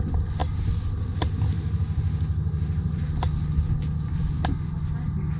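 Steady low machinery rumble with a faint pulsing to it, and a few short faint clicks spread through.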